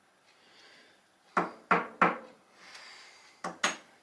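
A metal golf divot tool knocking against a scratchcard on a table: three sharp taps about a third of a second apart in the middle, then two quick knocks near the end as it is laid down, with a faint rasp between.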